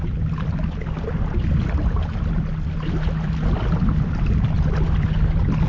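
Sea water washing against shore rocks, a steady even wash with no breaks, under a faint steady low hum.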